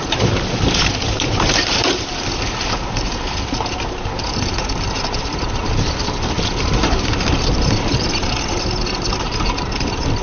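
Ride noise of a Tracker EV electric utility vehicle driving down a rough dirt trail: a steady low rumble of tyres and suspension with rattles and a few knocks. The sharpest knock comes about two seconds in.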